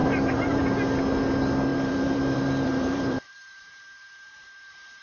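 Loud, steady mechanical whirring with a constant low hum and a faint high tone, which cuts off abruptly about three and a half seconds in to a much quieter steady hiss.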